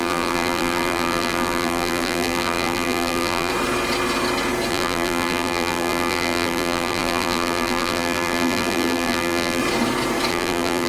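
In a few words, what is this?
metal lathe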